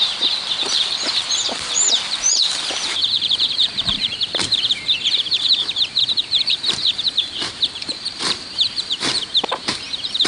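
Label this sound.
blade cutting grass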